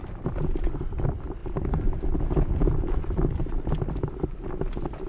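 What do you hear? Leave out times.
Mountain bike riding fast down a dirt trail: tyres rolling on packed dirt while the bike rattles and clatters over bumps in a dense, irregular run of knocks, over a steady low rumble of wind on the camera's microphone.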